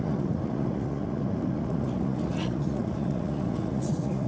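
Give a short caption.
Steady cabin noise of a Boeing 737 in descent, heard from inside the cabin over the wing: an even, dense low rush of engine and airflow, with the speed brakes raised on the wing.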